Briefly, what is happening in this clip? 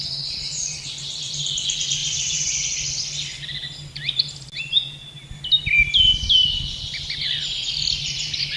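Pre-dawn woodland chorus of many songbirds singing at once, with high, overlapping phrases and trills that never pause. A faint low, steady hum runs underneath.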